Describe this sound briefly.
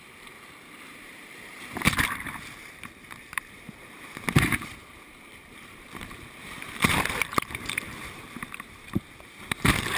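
Whitewater rushing around a kayak running a creek rapid, with a steady roar of water broken by several loud, sudden splashes and paddle strokes.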